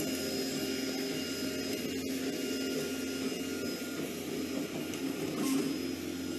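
A 3D printer at work, its motors giving a steady mechanical whir with several held tones.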